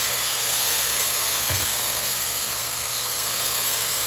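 Sliced pears sizzling steadily in hot vegetable oil in a frying pan as they sauté.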